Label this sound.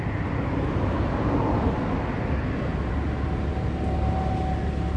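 engine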